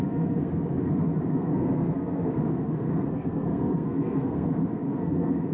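Steady low rush of jet airliner cabin noise in flight, the engines and the air streaming past the fuselage heard from a window seat by the wing.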